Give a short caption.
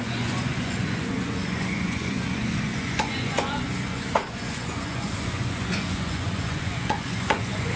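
Knife or cleaver chopping chicken on a wooden block: sharp knocks at irregular intervals, about eight of them, over steady street traffic noise.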